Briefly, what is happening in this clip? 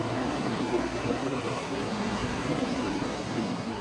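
N700-7000/8000 series Shinkansen train running past along a station platform: a steady rushing noise with a faint low hum that wavers in pitch.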